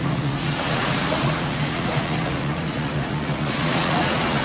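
Motorised watercraft engine running at a steady hum, with water and wind noise around it; a brighter hiss of water swells about three and a half seconds in.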